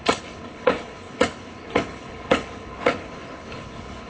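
Chopping into a living tree trunk with a hand-held blade: six sharp blows about half a second apart, stopping about three seconds in.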